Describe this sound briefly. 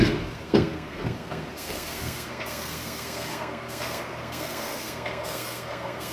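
Airless paint sprayer spraying pre-catalyzed lacquer: the gun hisses in stretches that start and stop as the trigger is pulled and released, over a steady hum.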